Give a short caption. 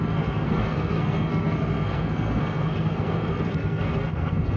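Electric rotary-vane vacuum pump running steadily with a constant hum, pulling vacuum on the air conditioner's refrigerant lines during brazing so the fumes are drawn out, with the brazing torch's flame hissing alongside.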